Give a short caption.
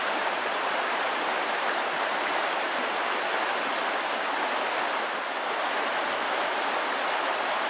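River water spilling over a low concrete dam and rushing over the rocks below: a steady rush of white water.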